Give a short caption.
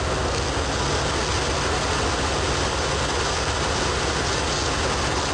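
Dodge Ram van engine idling steadily with the hood up.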